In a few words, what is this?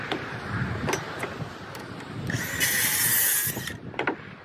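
circular saw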